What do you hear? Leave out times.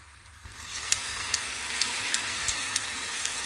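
Diced tomato, onion and green pepper sizzling in oil in a non-stick frying pan, stirred with a silicone spatula.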